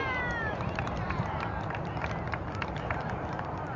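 Distant shouting from players and spectators at a youth soccer game, starting with a high, falling shout in the first second and followed by scattered calls. Under the voices runs a steady low rumble, likely wind on the microphone.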